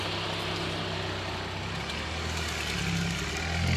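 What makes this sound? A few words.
car engine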